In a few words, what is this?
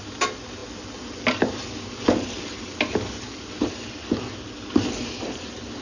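stirring pot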